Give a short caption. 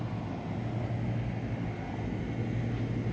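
York rooftop packaged air-conditioning units running: a steady rush of condenser fan air over an even low hum.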